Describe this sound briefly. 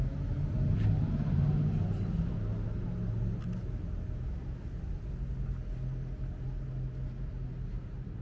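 A car passing on a city street.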